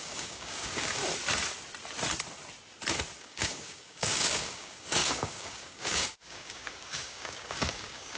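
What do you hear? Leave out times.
A machete hacking through ferns and undergrowth.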